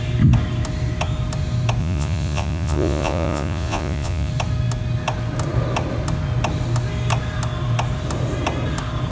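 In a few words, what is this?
turn signal flasher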